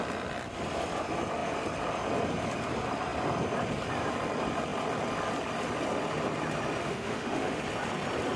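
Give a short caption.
Off-road vehicle engine running while riding at speed over a gravel track, mixed with a steady rush of wind and tyre noise.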